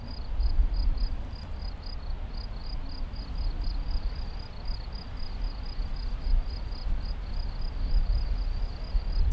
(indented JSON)
{
  "title": "path of seasons, meadow, piramida - april winds, crickets, train, drony",
  "date": "2014-04-14 15:18:00",
  "latitude": "46.57",
  "longitude": "15.65",
  "altitude": "363",
  "timezone": "Europe/Ljubljana"
}